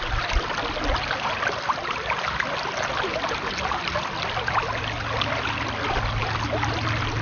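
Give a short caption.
Water of the Dunajec river rushing steadily, a dense splashing hiss.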